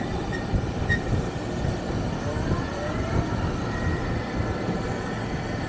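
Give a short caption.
A wheel lathe cutting a wheel, running steadily with a thin high squealing whine from the cut.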